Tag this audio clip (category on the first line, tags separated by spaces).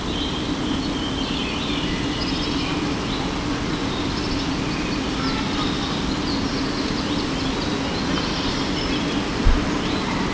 Soundscapes > Nature
data-to-sound alice-holt-forest phenological-recording weather-data field-recording raspberry-pi nature